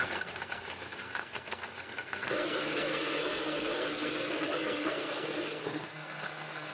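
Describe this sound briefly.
Countertop blender motor running, blending a thick oat pancake batter.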